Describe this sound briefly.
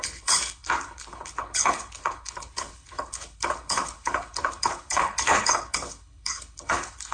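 A metal fork mashing banana in a ceramic bowl.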